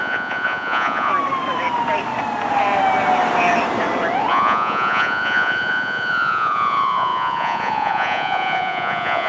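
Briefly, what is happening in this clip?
Fire engine siren on a slow wail: each cycle climbs quickly to a high pitch, holds briefly.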